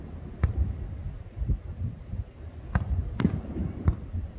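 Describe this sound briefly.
Fireworks shells bursting overhead: about a dozen sharp bangs at irregular intervals, each trailed by a low rumbling echo.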